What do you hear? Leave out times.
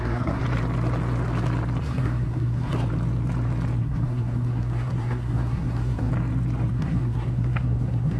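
Pork and vegetables simmering in liquid in a nonstick frying pan, a steady bubbling hiss over a low hum, with a few light clicks of a plastic slotted spatula against the pan as the cabbage is stirred.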